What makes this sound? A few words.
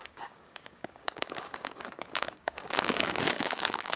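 plastic bag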